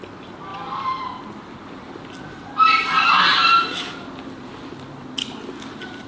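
Farmyard poultry calling in the background: a short call about half a second in, then a louder call lasting about a second.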